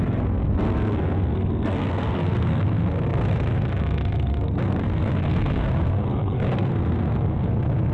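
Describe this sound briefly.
A long line of cruiser motorcycles riding past one after another, their engines running loudly and steadily without a break.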